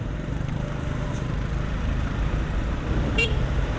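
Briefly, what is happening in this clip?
Motorcycle running at road speed, with engine rumble and wind and road noise on an action camera.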